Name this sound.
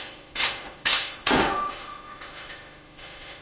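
putty knife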